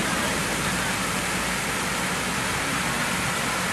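Fountain water jets spraying onto a pond, a steady hiss of splashing water, with a low steady hum underneath.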